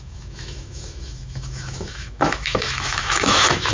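Paper notebook inserts being handled and leafed through by hand: quiet at first, then a quick run of papery rustles and flicks from a little past halfway, loudest near the end.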